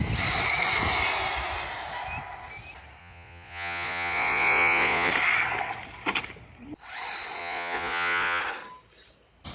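Brushless 1/10-scale RC drift car (HSP Flying Fish) accelerating on asphalt in three bursts: a high motor whine with tyre hiss, each run starting suddenly and fading away over two to three seconds.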